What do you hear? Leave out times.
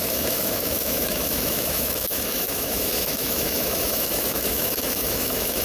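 Steak and chicken breast frying in oil in a pan.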